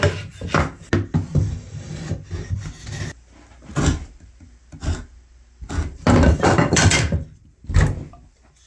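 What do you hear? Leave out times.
Wooden board levering and rubbing against a Moen shower valve cartridge stem to pry the cartridge out of the valve body: irregular wooden scraping, creaking and knocks.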